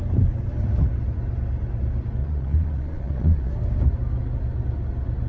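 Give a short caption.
Car driving along a road.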